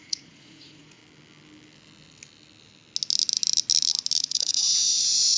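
A cicada buzzing. A couple of clicks sound near the start, then a stuttering high buzz begins about two and a half seconds in and settles into a loud, steady one.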